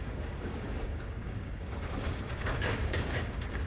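Long freight train of double-stack cars rolling past, a steady low rumble with wheels clacking over rail joints, several clacks close together about three seconds in.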